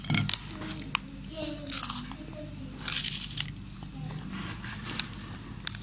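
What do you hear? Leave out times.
Foil wrapper of a packet of vanilla cream wafers crinkling as it is handled, with crisp crunches of the wafers breaking. The crackles come irregularly, many in quick clusters.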